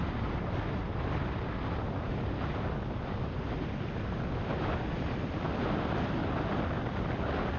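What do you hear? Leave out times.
Steady wind buffeting the microphone over the rumble of a moving pickup truck, heard from its open rear bed.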